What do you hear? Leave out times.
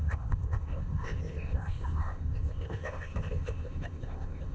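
Crowd babble: many people talking at once close by, over a steady low rumble.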